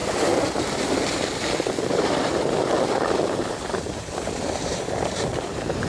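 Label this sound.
skis on snow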